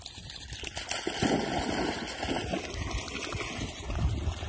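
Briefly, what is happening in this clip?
Dogs splashing and wading through a shallow muddy pond.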